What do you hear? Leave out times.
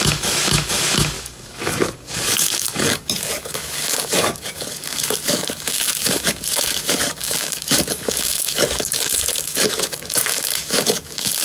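Hands pressing, squeezing and stretching slime: a dense run of sticky crackles and pops.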